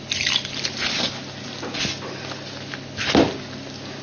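Hands mixing and kneading moist flour dough with fenugreek leaves in a bowl: faint soft squishing and rustling, with one sharp knock a little over three seconds in.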